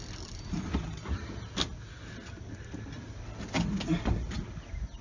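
Scattered light knocks, clicks and rattles of fishing and harpoon gear being handled on a boat, over a low steady rumble.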